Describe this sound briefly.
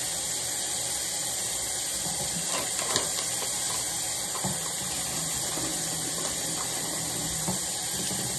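Kitchen tap running steadily while a raw New York strip steak is rinsed under it, with a few light knocks.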